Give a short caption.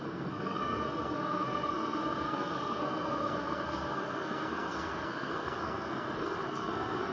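Daejeon Metro Line 1 subway train running at speed through a tunnel.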